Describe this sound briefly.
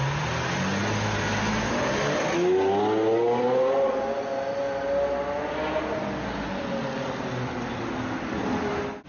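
Supercar engines, among them a Lamborghini Aventador's V12 and a Ferrari 458 Italia's V8, revving and accelerating away in several short clips cut together.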